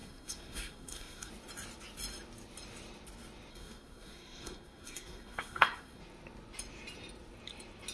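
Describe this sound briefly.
Turkey strips being pressed and turned by hand in a crunchy crumb coating on a ceramic plate: soft crunching and scraping of crumbs.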